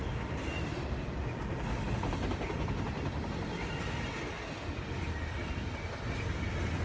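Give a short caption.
Double-stack container cars of a long freight train rolling past.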